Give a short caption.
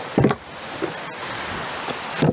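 Heavy wooden sawhorses being knocked about and set down on concrete.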